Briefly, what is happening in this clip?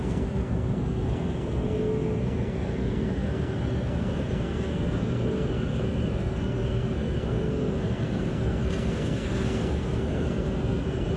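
Diesel engine of a CAT 308 mini excavator running steadily, with a higher whine that swells and fades a few times.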